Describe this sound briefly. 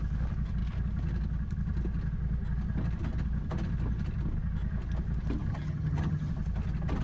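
Off-road vehicle's engine running steadily on a rough trail, with a steady whine on top and scattered knocks and clatter.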